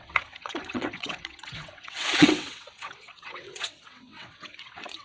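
Water sloshing and splashing in a plastic basin as hands wash and turn snakes in it, with small wet clicks throughout and one louder splash about halfway through.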